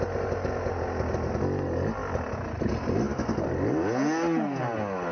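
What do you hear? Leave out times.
Yamaha two-stroke dirt bike engine running just after starting, revved up and down again and again as the bike is worked up a rocky climb.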